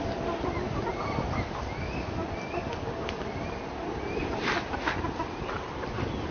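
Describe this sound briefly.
Chickens in a coop making faint, short, repeated calls, with a few sharp taps and clicks.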